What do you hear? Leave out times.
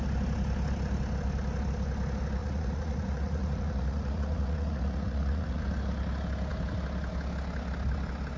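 BMW 640d's 3.0-litre twin-turbo straight-six diesel idling steadily.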